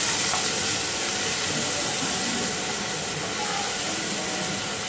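Chopped onion sizzling in hot oil with cumin seeds in a frying pan, a steady hiss that eases slightly as the onion settles in.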